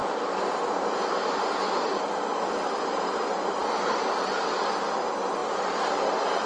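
A steady, even rushing noise with no separate sounds in it.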